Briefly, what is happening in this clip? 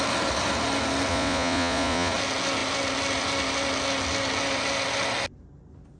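Magic Bullet Mini personal blender running, blending aloe with honey.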